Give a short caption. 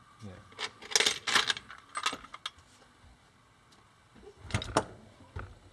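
Metal parts of a DC electric motor being taken apart clinking and rattling as they are handled: a single click.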